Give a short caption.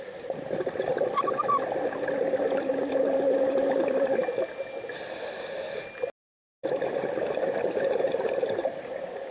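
Scuba diver breathing through a regulator underwater: a short hiss on each inhale.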